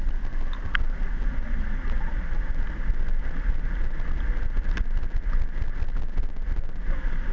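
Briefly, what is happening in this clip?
Sound picked up by a camera going underwater.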